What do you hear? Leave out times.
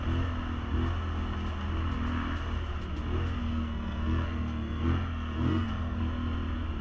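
Polaris Sportsman XP 1000 ATV's twin-cylinder engine running under throttle along a rough dirt trail, the revs rising and falling, with scattered clicks and knocks.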